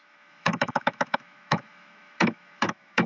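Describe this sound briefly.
Computer keyboard keys clicking as a word is typed and corrected.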